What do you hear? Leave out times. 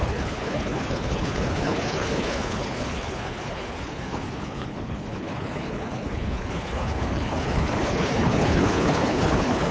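Ocean surf washing onto a sandy beach.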